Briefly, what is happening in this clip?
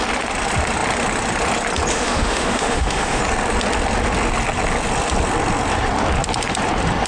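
Mountain bike rolling along a gravel trail: a continuous rumble of tyre and rushing-air noise.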